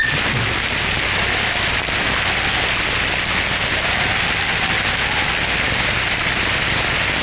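Steady hiss of rain, even throughout, with a brief sharp sound carrying a short high tone right at the start.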